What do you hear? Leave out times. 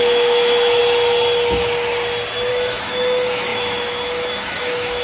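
Vacuum cleaner motor running steadily: a constant whine over a hiss.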